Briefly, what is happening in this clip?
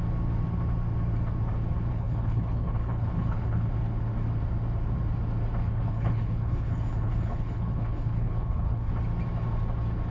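Steady engine drone and road noise heard from inside a moving bus.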